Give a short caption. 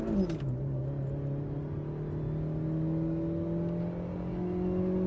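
Suzuki Liana's 1.3-litre four-cylinder petrol engine, heard from inside the cabin, revving up under hard acceleration.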